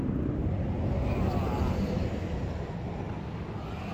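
A car engine idling nearby with a steady low rumble that eases slightly toward the end.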